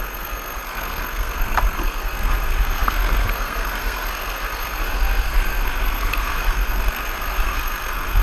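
River rapid: fast white water rushing and churning around the kayaks, with a heavy low rumble on the microphone and a few light knocks.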